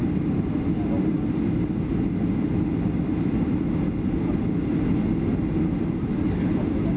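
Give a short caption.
Steady roar of engine and airflow noise inside the cabin of a Boeing 737-800 descending on approach, heard from a seat behind the wing; the sound is deep and unchanging, with no distinct events.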